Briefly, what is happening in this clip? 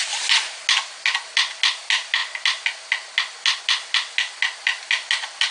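Light plastic clicks from a handheld Xbox controller: a few as the headphone cable is plugged in.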